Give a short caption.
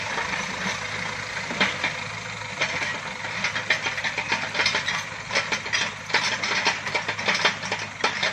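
Yanmar mini excavator's diesel engine running steadily as it digs.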